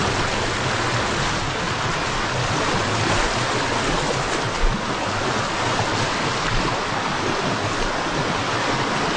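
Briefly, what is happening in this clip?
Stream water rushing steadily, an even hiss, with occasional faint low thumps.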